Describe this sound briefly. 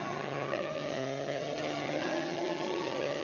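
A pack of 2001 Formula One cars with 3.0-litre V10 engines running together.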